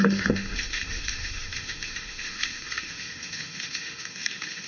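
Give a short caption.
Underwater ambience over a rocky reef: a steady crackling fizz of countless tiny clicks, heard through an action camera's waterproof housing, with scattered low knocks and bumps from the diver's movement.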